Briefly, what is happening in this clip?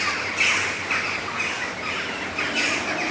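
A chorus of many birds chirping and calling, short calls overlapping one another in quick succession without pause.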